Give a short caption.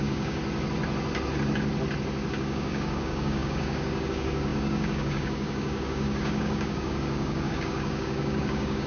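Fishing boat's engine running steadily under way, a constant drone with a low hum.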